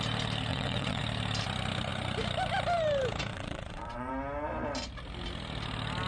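Steady low engine drone of a miniature toy tractor running, with short high-pitched calls about two and a half seconds in and again near the end. Near the middle a wavering pitched call sounds while the drone briefly dips.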